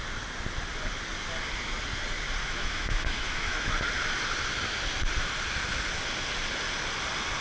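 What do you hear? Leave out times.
Mountain stream rushing steadily over rocks. Scattered sharp knocks and bumps cut through it.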